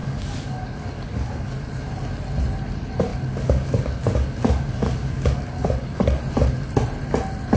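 Wire whisk beating batter in a stainless steel bowl. The whisk clinks against the side in short, irregular taps, which become louder and more frequent from about three seconds in, roughly three a second.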